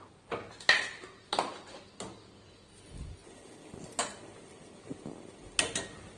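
A spoon clinking and scraping against a steel pan while thick, cooked-down tamarind pulp is stirred: several separate, short clinks spread out over a few seconds.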